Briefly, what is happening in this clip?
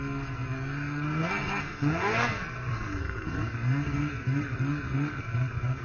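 Two-stroke snowmobile engine revving up and down again and again as the sled rides a rough trail, with louder rattly bursts where it hits bumps.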